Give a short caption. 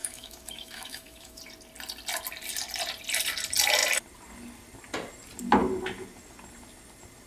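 Pieces of cinnamon bark, ginger and apple slices dropped into a pot with a few separate clunks.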